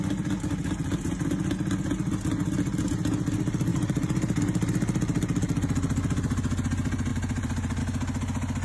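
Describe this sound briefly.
Ducati 1299 Panigale Superleggera's Superquadro V-twin idling through its Akrapovič exhaust just after start-up.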